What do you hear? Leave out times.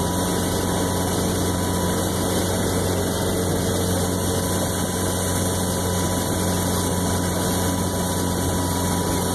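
Motorboat engine running steadily at about 30 mph while towing a tube, with a constant low hum over the rush of wind and water.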